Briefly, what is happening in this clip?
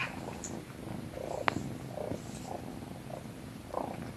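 Oriental shorthair cats purring faintly, a low steady rumble.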